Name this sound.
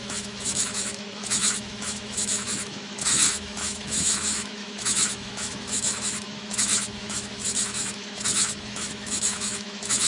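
crayon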